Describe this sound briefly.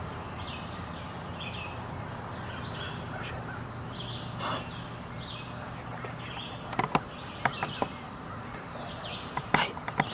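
Field ambience: a steady high insect buzz, with songbirds chirping on and off and a short chirp repeating evenly overhead.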